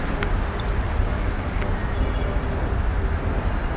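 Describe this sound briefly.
Road traffic on the bridge overhead, heard from beneath it as a steady rumble.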